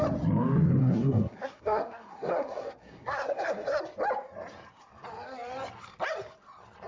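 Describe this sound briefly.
A black Labrador and a white Maremma sheepdog growling and barking at each other in an aggressive confrontation. A low growl opens it.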